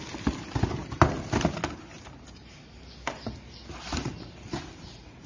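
Irregular knocks, clatters and scrapes of a cardboard box and its folded cardboard packing inserts, with plastic wrap rustling, as a plastic-wrapped exhaust fan is lifted out of the box. The loudest knock comes about a second in.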